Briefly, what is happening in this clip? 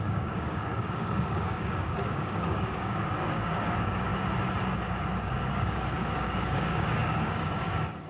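Underground mine vehicle running steadily through a coal mine tunnel, a continuous low rumble.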